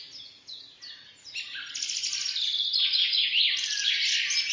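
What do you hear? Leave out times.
Many songbirds singing and chirping at once in a dense morning chorus of overlapping quick, high chirps and trills.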